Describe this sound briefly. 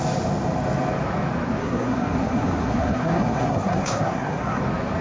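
Steady hum and rumble of a food truck's kitchen machinery, such as the exhaust hood fan and fryer.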